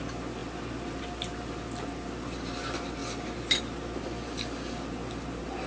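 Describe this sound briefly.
A fork clicking against a plate now and then while eating.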